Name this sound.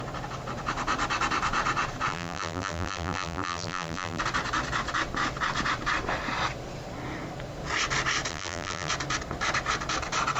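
pen writing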